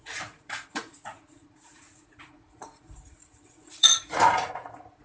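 A spoon and ceramic bowls clinking and knocking together as dishes are handled: a few light taps in the first second or so, then a louder clatter with a short ring about four seconds in.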